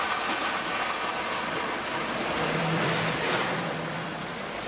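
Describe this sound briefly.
Automatic multihead weigher and vertical form-fill-seal bagging machine running, with loose dry snack product rattling through its hoppers and chutes.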